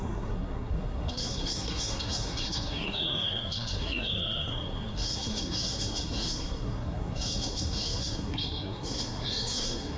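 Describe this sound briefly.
Several songbirds singing and calling.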